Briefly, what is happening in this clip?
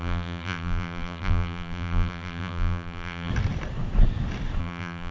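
Footsteps crunching on a gravel and rock trail at a steady walking pace, over a low rumble of wind and handling noise on a body-worn action camera.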